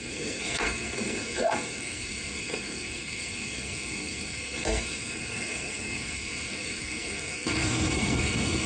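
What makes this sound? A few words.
apple corer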